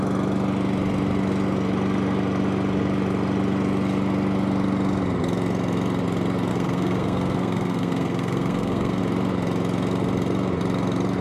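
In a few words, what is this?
lawn mower engine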